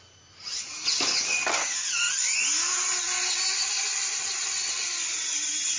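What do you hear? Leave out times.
The Axial SCX24 micro crawler's small brushed electric motor and gear drivetrain whining as it drives, after a few sharp clicks.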